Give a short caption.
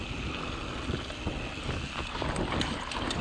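Mountain bike riding along a dry dirt singletrack: wind buffeting the microphone over the rolling tyre noise, with a few brief clicks and rattles from the bike.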